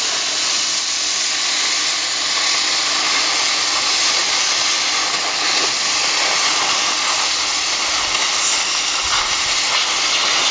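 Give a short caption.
Oxy-fuel cutting torch cutting through the thick steel plate of an excavator bucket ear, a steady hiss of gas and burning metal.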